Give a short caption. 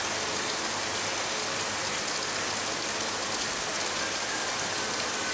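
Steady rain falling on a pond and wet concrete, with a thin stream of water running down into the pond.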